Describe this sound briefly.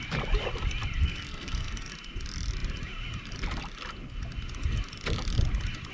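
Small fishing boat at sea: a steady low hum, with irregular knocks and water splashes against the hull.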